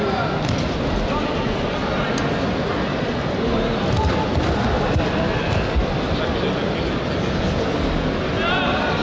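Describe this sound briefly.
Boxing-ring sounds over arena crowd noise: scattered sharp thuds from the boxers' gloves and footwork.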